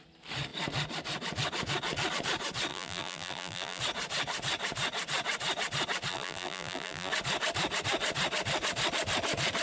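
Hand saw cutting through wood in fast, even back-and-forth strokes, starting about half a second in.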